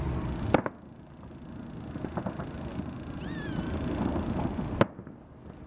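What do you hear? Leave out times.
Aerial fireworks bursting.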